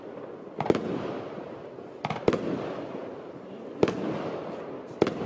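Ding Dong barrage firework cake firing: five sharp bangs about a second apart, two of them close together near the middle, each followed by a dense crackle as the shots burst.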